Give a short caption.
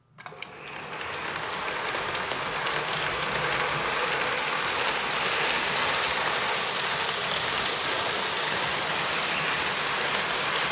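Postwar Lionel 623 NW2 switcher running a long train of O-gauge freight cars on three-rail tubular track.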